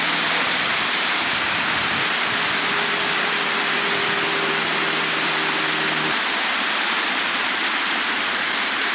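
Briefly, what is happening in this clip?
Loud, steady rushing noise with no distinct events.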